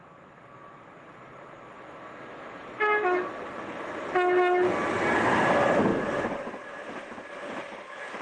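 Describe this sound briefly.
GWR Intercity Express Train sounding two short horn notes.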